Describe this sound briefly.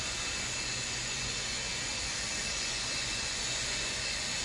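Steady mechanical running noise: a low, even hum under a constant hiss.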